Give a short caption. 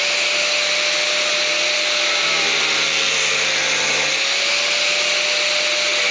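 Angle grinder with a cutoff wheel running at a steady high pitch while cutting through a fiberglass car bumper, with a loud grinding noise.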